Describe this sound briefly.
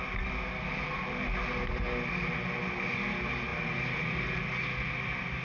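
Motorcycle engine idling steadily.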